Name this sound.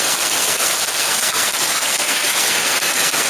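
rain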